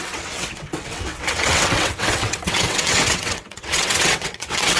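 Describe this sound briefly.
Brown kraft packing paper rustling and crinkling, handled in uneven handfuls and pulled out of a cardboard box.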